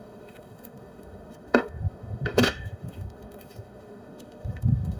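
Onions and a kitchen knife being handled on a ceramic plate: two sharp clinks against the plate about two seconds in, then a few dull low bumps near the end.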